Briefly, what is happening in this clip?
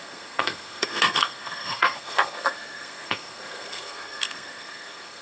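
Small printer parts being handled and fitted by hand: light plastic and metal clicks and taps in three short clusters, with quiet pauses between them.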